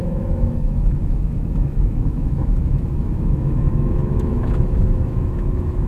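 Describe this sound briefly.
Low, steady drone from inside the cabin of a 2023 Bentley Flying Spur Speed at cruise.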